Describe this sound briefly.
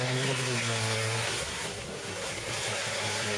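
Nissan Patrol GR's engine revving hard as it spins its wheels in deep mud, trying to push through a bog.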